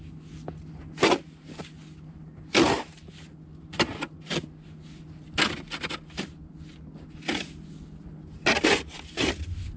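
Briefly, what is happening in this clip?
Snow shovel scraping and pushing through snow.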